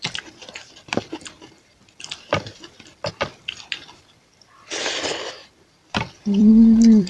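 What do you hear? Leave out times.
Chewing and crunching of a rice meal eaten by hand, with many wet mouth clicks and smacks.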